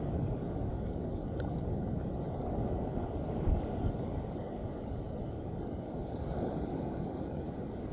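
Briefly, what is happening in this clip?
Heavy ocean surf breaking and washing over a rock ledge: a steady rush of water.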